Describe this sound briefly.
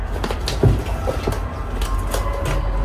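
A kitten's paws and claws tapping and scrabbling on a hard plastic storage box as it climbs onto it, with scattered sharp knocks.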